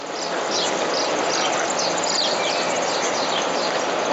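Outdoor ambience fading in: a steady background hum with many short, high, falling bird chirps over it.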